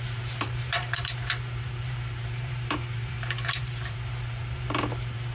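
Scattered metallic clicks and clinks of a ratchet and socket on the oil drain bolt as it is snugged into the oil pan, a few in a quick cluster about half a second in and single ones later, over a steady low hum.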